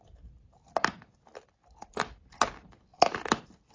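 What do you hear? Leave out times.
A person chewing and crunching blue clay paste made from Ural and Uzbek blue clays: many sharp, irregular crunches and mouth clicks.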